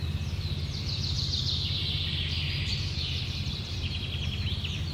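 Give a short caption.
Woodland songbirds singing and chirping on and off throughout.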